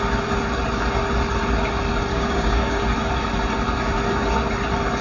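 Steady low machine hum with one faint constant tone, unchanging throughout.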